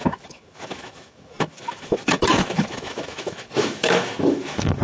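Steel pressure cooker pot being handled at a sink while rice is washed in it: irregular knocks and clanks with splashes of water, loudest about two and three and a half seconds in.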